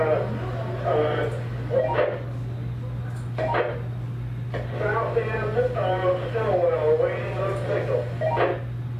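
Talk in stretches over a two-way radio, the voices thin with no top end. A few short crackling bursts fall between the transmissions, over a steady low hum.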